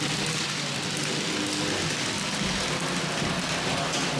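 Model train rolling along the track, a steady hissing run of wheel noise, with one sharp click about four seconds in.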